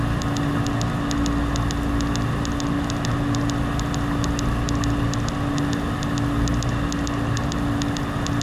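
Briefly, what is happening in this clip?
Underwater sound through a GoPro's waterproof housing resting on the seabed.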